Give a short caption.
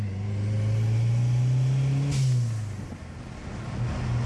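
Car engine accelerating hard, heard from inside a car's cabin.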